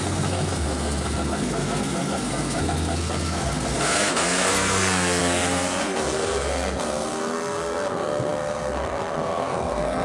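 Drag-race motorcycles, a Yamaha Jupiter MX bored up to 200 cc and its rival, running at the start line, then launching about four seconds in with a loud rush of noise. Their engines climb in pitch through the gears, dipping briefly at three shifts, and keep rising steadily as the bikes run down the strip.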